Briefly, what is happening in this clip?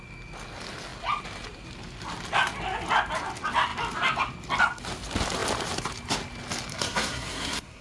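Plastic bags of pond filter media balls crinkling and rustling as they are handled and lifted out of a cardboard box.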